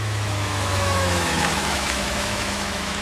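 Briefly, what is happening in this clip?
Car engine running as the Fiat VSS prototype, fitted with Fiat Strada mechanical components, drives off.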